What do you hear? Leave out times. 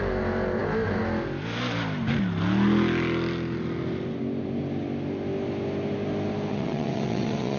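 Ultra4 race car's engine revving up and down under load as it crawls over rough trail, its pitch wavering rather than holding steady.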